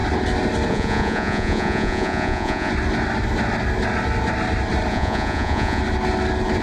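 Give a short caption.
Heavily distorted, effects-processed audio.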